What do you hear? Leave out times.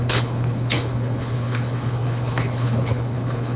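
Close-miked eating sounds: a handful of short, soft smacks and clicks from lips, fingers and crab shell, spaced unevenly, over a steady low hum.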